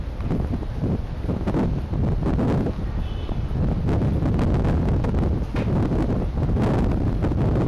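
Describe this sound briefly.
Wind buffeting the microphone: a loud, uneven rumble that rises and falls in gusts.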